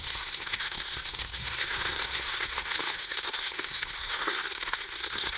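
Water poured in a steady stream into a plastic bucket already partly full of water, gushing and splashing into it.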